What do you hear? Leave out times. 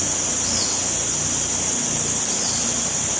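Steady, shrill chorus of insects from dense riverside forest, a continuous high-pitched drone sounding at two pitches at once.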